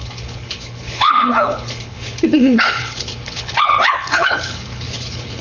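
West Highland White Terrier puppy giving several short, high-pitched yipping barks between about a half and four and a half seconds in, some dropping in pitch at the end.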